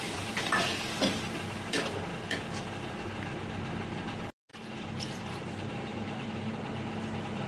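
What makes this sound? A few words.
frying pan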